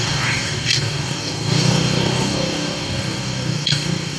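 A few light metallic clicks as Yamaha Jupiter Z transmission gears and shafts are fitted into the aluminium crankcase half, over a faint steady low hum.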